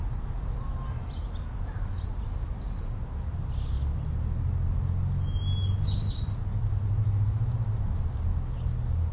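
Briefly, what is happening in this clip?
Small songbirds chirping in short, high calls that come in clusters with quiet gaps between them, over a steady low rumble.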